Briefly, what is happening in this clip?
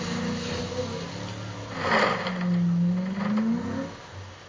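A vehicle engine revving.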